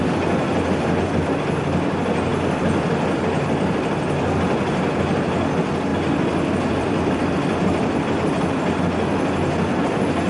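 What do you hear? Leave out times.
Large lathe turning an Inconel 625 bar while a trepanning tool cuts the deep 89 mm bore: a loud, steady grinding noise of metal cutting under load.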